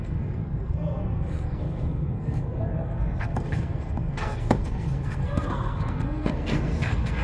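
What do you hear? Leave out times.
Tennis ball struck by rackets in a rally.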